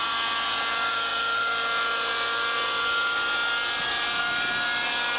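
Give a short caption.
Thunder Tiger Raptor 50 RC helicopter's glow-fuel (nitro) two-stroke engine running with the main rotor turning, taking off into a hover.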